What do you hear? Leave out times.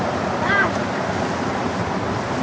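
Forest stream rushing down a rocky cascade: a steady, loud rush of falling, churning water.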